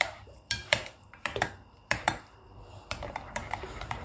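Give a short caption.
Metal spoon stirring a runny custard mixture in a porcelain bowl, clinking and scraping against the bowl in irregular taps.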